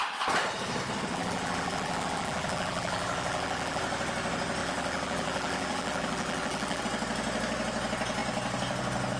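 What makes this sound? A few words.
motorcycle engine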